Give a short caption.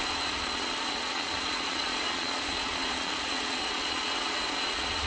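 Electric stand mixer running steadily, beating chocolate cake batter, a constant motor hum and whine. A few light knocks sound now and then.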